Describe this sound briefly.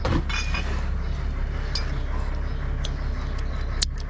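Scattered clinks and knocks of glass bottles and other junk being handled and packed into a tote, over a steady low rumble.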